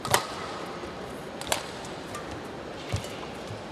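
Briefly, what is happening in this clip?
Badminton rally.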